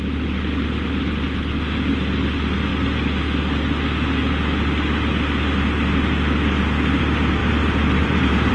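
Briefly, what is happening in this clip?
Diesel engines of two John Deere tractors, a 9560R and a 6215R, running steadily under load while pulling reversible ploughs.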